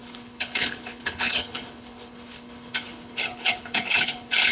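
Small metal clicks and taps as the bolts and steel plates of a grinder kit are handled and fitted by hand. They come in two quick clusters, one about a second in and another in the second half.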